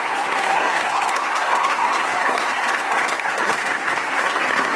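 Audience applauding: dense, steady hand clapping from many people.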